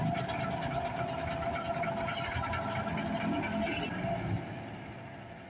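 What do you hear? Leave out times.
Diesel engine of a Daewoo BH117H coach running as the bus pulls away, with a steady whine over the engine note.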